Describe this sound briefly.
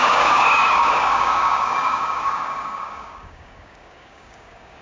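Two SNCF BB 22200 electric locomotives, each hauling Corail coaches, pass one after the other, their wheels rolling on the rails.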